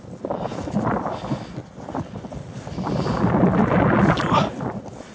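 Rough rustling and crunching of steps through low, dense tundra shrubs, mixed with wind on the microphone, growing loudest about three and a half to four and a half seconds in.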